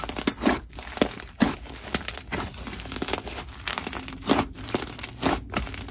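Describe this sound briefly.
Textured clay fizz slime with foam chunks being stretched, folded and squeezed by hand, giving dense, irregular sticky crackles and pops.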